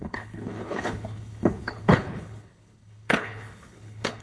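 Tools and metal transmission parts clinking and knocking against the gearbox case and workbench: several sharp knocks, the loudest about two seconds in, with softer clinks between. A steady low hum runs underneath.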